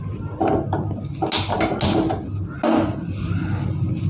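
Several sharp clinks and knocks of kitchen vessels and utensils being handled and set down, clustered in the first three seconds.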